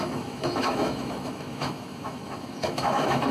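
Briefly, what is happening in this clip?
Light irregular clicks and scrapes of plastic connectors and wires being handled as a SATA cable is pushed into its socket inside a desktop computer case.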